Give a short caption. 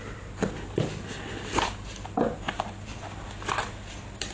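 Cardboard smartphone box being handled and its lid taken off: a handful of short, separate knocks and taps of card against card and hands.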